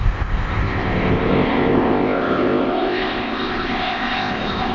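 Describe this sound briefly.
Four-engine jetliner's engines at takeoff power as it climbs out.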